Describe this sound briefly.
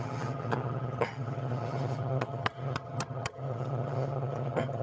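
Light metal clicks and taps from a Wilwood brake caliper and its pads being handled and fitted, over a steady hum.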